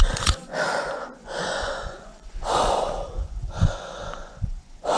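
A hiker breathing hard, drawing a loud breath in or out about once a second. Two sharp knocks come in the first half second.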